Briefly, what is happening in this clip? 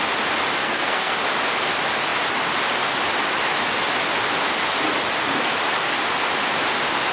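Steady, even rush of water.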